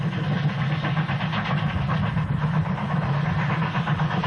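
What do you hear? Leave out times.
Two steam locomotives, 2-8-0 K153 and a 2-6-0 D3, working hard as they double-head a train up a grade: steady exhaust and running noise.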